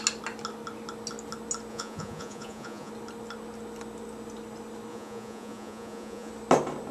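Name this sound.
pouring liquid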